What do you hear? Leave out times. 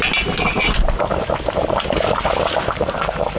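Water boiling hard in a pot over a wood fire, with a steady dense bubbling.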